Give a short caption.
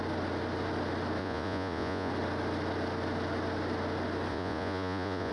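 Wood-Mizer LT15 bandsaw sawmill's engine running at a steady speed, a constant low hum that does not change.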